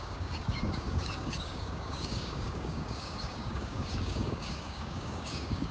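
Low wind rumble on the microphone and tyre noise from a bicycle rolling over asphalt, with short bird chirps scattered throughout from the trees.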